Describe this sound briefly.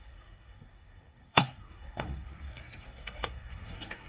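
Hard cups knocking and tapping on a board.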